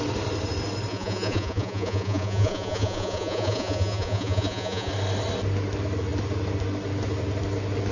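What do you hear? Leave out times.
Drill press running with a cup-shaped rust-removal attachment in its chuck, grinding rust off a steel axe head pressed against it: a steady motor hum under a high, harsh scraping.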